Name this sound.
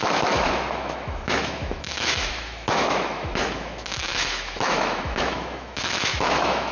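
fireworks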